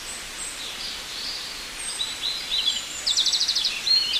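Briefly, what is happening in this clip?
Small birds chirping and trilling faintly, in short scattered phrases of high notes.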